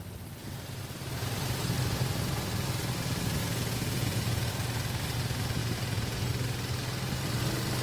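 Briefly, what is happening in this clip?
Cars and motorcycles passing at slow speed in a convoy, their engines making a steady low hum. A few short sharp sounds stand out.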